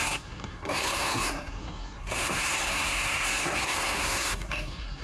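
Water jet from a trigger spray gun hitting the compressor shell and base of an air-conditioner condenser cabinet, rinsing out dirt and debris. It comes in three bursts: two short ones, then a longer one of about two seconds.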